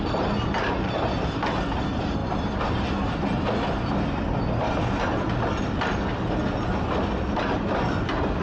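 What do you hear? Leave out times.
The passenger coaches of Pakistan Railways' 33UP Pak Business Express rolling slowly past as it arrives, the wheels clattering over the rail joints in a steady run of clicks and knocks.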